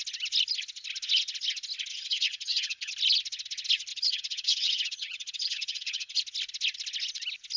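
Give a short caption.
Young sparrows chirping in a dense, unbroken chorus of rapid, overlapping chirps. It is a lure recording of juvenile sparrow calls, the kind played through a loudspeaker to draw sparrows down to a trap.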